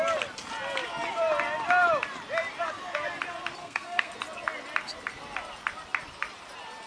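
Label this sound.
spectators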